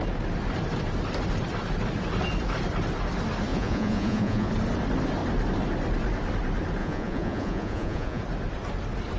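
Steady, rumbling roar of storm wind and rough surf.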